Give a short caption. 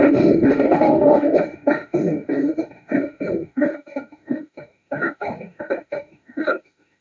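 Leopard's sawing call, a series of guttural rasping grunts.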